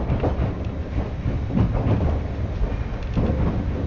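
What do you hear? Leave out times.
Kumamoto Electric Railway 6000-series electric train running along the track, heard from inside the front of the car: a steady low rumble of the wheels with irregular clacks over the rail joints.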